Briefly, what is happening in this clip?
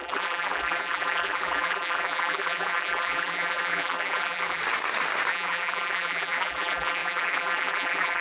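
A brief hush.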